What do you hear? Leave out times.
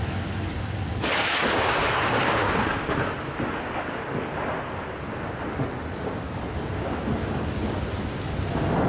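Thunder over steady rain.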